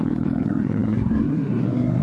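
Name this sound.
motorcycle engine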